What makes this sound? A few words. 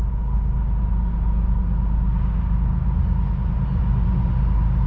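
freight train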